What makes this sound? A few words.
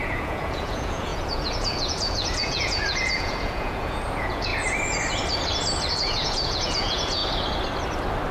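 bird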